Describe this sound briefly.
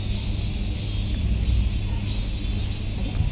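Steady high-pitched drone of a summer cicada chorus.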